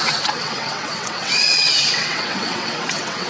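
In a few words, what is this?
monkey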